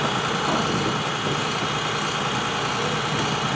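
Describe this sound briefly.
Tow truck engine running steadily, powering the winch that drags a waterlogged car up the riverbank. The drone holds even throughout, with a faint steady whine above it.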